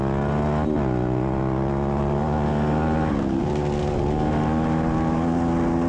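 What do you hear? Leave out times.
Pit bike engine revving under the rider, its pitch climbing and dropping back again and again as the gears change.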